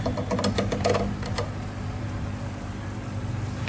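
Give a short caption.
Aquarium air pump humming steadily while it drives an air stone in the breeding tank.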